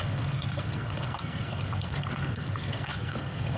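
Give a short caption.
A long-tailed macaque eating a red fruit close to the microphone: many short wet smacks and crunchy clicks of chewing and handling the husk.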